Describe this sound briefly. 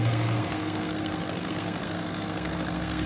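Fiat 850 diesel tractor engine pulling hard as it drags a loaded trailer through deep water, with water churning and splashing around the wheels.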